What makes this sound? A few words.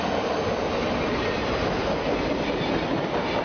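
freight train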